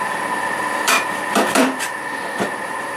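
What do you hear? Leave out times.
Several sharp separate knocks and clatters from things being handled in a kitchen sink, over a faint steady hum.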